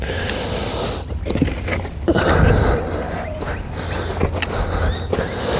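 Light handling noise: scattered small knocks, clicks and rustles as tools and the plastic valve box are moved about. There is no steady motor sound, so the drill is not running.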